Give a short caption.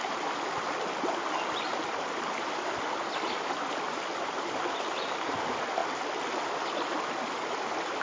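Small creek running steadily over rocks, an even rush of water.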